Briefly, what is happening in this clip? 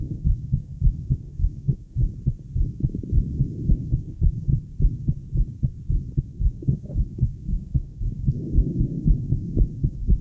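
A woman's own fast heartbeat heard through an acoustic Littmann stethoscope with a microphone on it: a quick, regular train of low thumps, with a few slow swells of low rushing sound.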